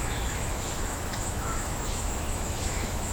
Seahorse Road, Kenia - Last day ambient
Early morning ambience at Sunset Villa porch in Seahorse Village, Kilifi, Kenya. Recorded with Zoom H5.
Coastal Kenya, Kenya, April 2021